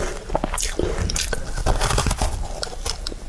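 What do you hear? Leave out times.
Close crunching and chewing of a powder-coated block of frozen sweet ice, with irregular sharp crackles as it is bitten and ground between the teeth.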